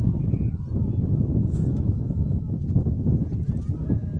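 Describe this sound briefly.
Wind buffeting an outdoor microphone.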